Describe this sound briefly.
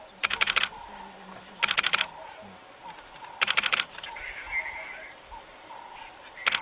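Camera shutters firing in burst mode.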